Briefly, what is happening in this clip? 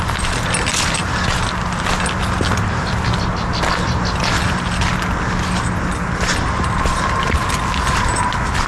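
Footsteps on a rocky dirt trail, an irregular run of small knocks and scuffs as the camera is carried along.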